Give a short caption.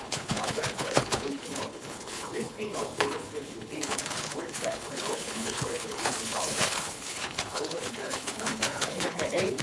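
Battered chicken frying in the hot oil of a Farberware electric deep fryer: a steady crackling sizzle, with the rustle of a plastic bag as more pieces are coated.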